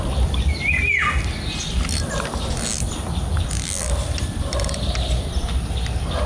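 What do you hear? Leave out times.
Outdoor riverbank ambience with a steady low rumble.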